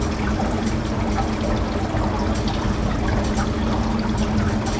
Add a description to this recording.
the city, the country & me: may 28, 2008